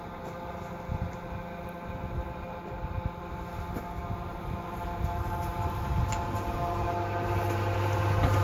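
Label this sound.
mechanical hum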